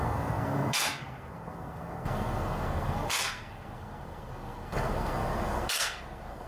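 Three shots from a .177 Gamo break-barrel magnum spring-piston air rifle, each a single sharp crack, spaced about two and a half seconds apart.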